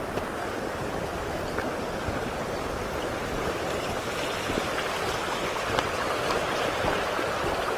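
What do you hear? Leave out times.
A small stream running over a stony bed.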